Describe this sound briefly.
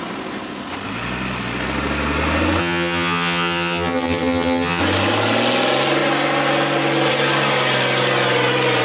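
Diesel engine of a MAN 6x6 prototype trial truck revving hard under load.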